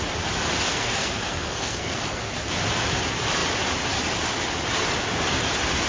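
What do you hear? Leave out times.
Storm-force wind and heavy rain beating on a sailboat's clear vinyl cockpit enclosure.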